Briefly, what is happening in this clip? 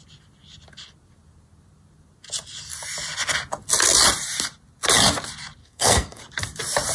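Watercolour paper being torn against a deckle-edge tear ruler.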